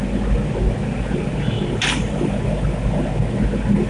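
Steady low rumble of a gas burner under a large aluminium wok of simmering curry sauce, with a brief clatter about two seconds in.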